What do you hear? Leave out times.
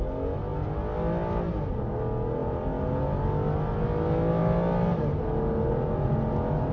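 Aston Martin DB9's 5.9-litre V12 at full throttle, accelerating hard from a slow roll.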